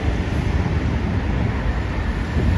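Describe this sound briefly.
Road traffic at a busy junction: buses and cars going past with a steady low rumble.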